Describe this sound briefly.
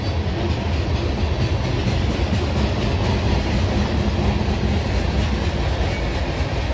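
Cars of a Union Pacific mixed freight train rolling past close by, steel wheels running on the rails in a steady loud rumble.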